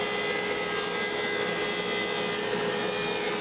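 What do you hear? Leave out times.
Table saw running faintly and steadily while cutting a long white oak panel, a low steady hum with a thin whine over it.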